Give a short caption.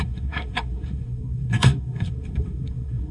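Hands handling laptop memory modules (SO-DIMMs) and fitting them into a mini PC's memory slots: scattered light clicks, taps and scrapes, with a few sharper snaps as the sticks seat. A steady low hum runs underneath.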